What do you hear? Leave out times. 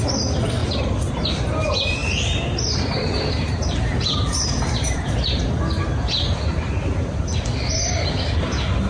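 Small birds chirping and twittering, with scattered short high calls and an occasional gliding whistle, over a steady low background hum.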